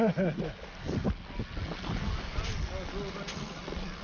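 A short laugh at the start, then rustling and rumbling of a hand-held camera being moved about close to its microphone, with a few sharp clicks and knocks.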